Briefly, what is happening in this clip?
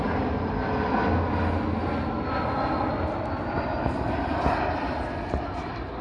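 Jet airliner passing low overhead.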